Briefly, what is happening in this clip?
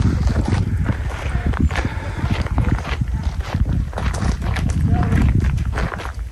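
Footsteps crunching on a dirt and gravel trail at a walking pace, with a low rumble underneath.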